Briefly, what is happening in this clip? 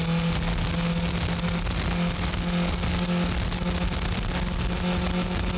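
Legends race car's Yamaha motorcycle engine heard from inside the cockpit.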